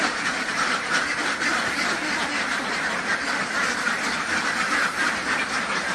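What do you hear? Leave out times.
A large flock of ducks quacking without pause, a dense, steady din of overlapping calls.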